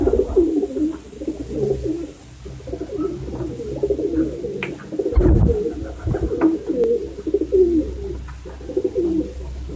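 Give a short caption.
Domestic pigeons cooing in a loft, several birds overlapping in a steady low warble.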